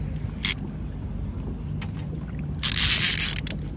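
A steady low hum on a fishing boat, with a loud rushing hiss of under a second about three seconds in and a few shorter hiss bursts before and near the end.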